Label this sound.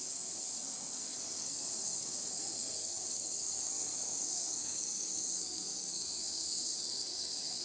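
insects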